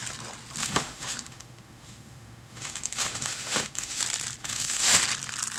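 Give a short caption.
Clear plastic bags of plastic miniatures crinkling and rustling as they are handled and lifted out of a box, with a few sharp clicks.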